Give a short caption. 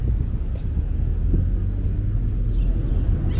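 Steady low rumble of outdoor city ambience.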